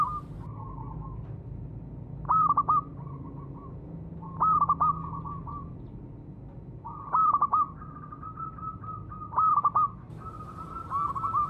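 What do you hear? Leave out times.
Zebra dove (perkutut) calls.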